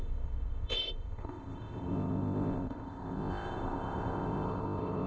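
Three short horn toots about a second apart, a start signal, followed by a Yamaha Aerox 155 scooter accelerating hard at full throttle. Its single-cylinder engine climbs steadily in pitch over a rush of wind noise.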